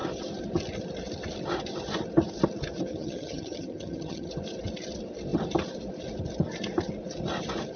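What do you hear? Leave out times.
Bread dough being mixed by hand in a ceramic bowl, flour being worked into the wet ingredients: soft, irregular pats and light taps.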